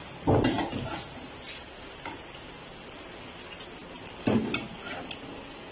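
Beef kababs shallow-frying in oil with a steady sizzle, and a spatula knocking and scraping against the frying pan twice, about half a second in and again about four and a half seconds in, each followed by a few lighter clicks.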